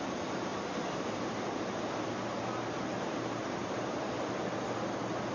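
Steady, loud roar of aircraft cabin noise in flight, with a low hum underneath, during a zero-g parabola.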